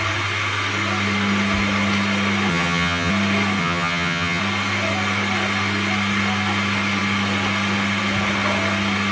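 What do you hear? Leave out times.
Indesit front-loading washing machine tumbling a load of towels.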